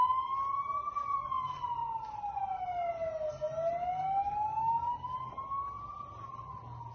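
Emergency vehicle siren on a slow wail, its pitch rising and falling in long sweeps of about five seconds per cycle. A low steady rumble of street noise runs underneath. The siren cuts off suddenly near the end.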